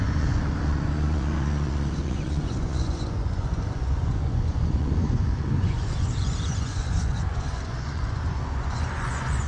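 Wind buffeting an outdoor microphone: a steady low rumble, with brief patches of hiss.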